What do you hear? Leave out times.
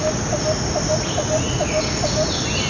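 A mountain stream running steadily over rocks, with birds calling: repeated short chirps and falling whistled notes.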